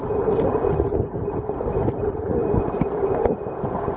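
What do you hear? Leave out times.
Muffled underwater ambience heard through a submerged waterproof camera's microphone: a steady rush of moving water with a few faint clicks.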